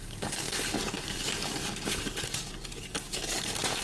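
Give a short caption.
Close-up crunching of dyed chalk blocks being bitten and chewed: a dense, irregular run of sharp crunches and crackles. The dyeing and pasting have made this chalk crunchier and dustier than usual.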